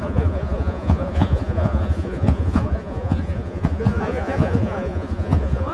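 A volleyball struck by players' hands during a rally, heard as a series of sharp slaps at irregular intervals, the loudest a little under three seconds in. Indistinct voices from the crowd are heard in the background.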